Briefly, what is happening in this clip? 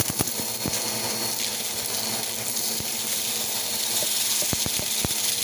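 Bagless upright vacuum cleaner running steadily while its hose sucks up gritty debris, with scattered clicks and ticks of grit rattling up through the hose.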